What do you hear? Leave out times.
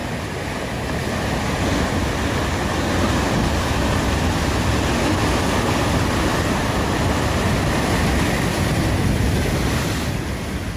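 Ocean surf breaking and washing over a rocky shore.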